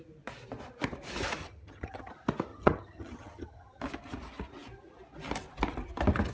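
Cardboard packaging being handled: a white card insert and brown cardboard box sliding, scraping and knocking against each other, with a few sharp knocks, the loudest about three seconds in and near the end.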